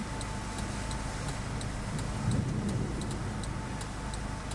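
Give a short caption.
Steady low rumble of wind gusting around a stopped car in a thunderstorm, heard from inside the cabin over the car's running engine.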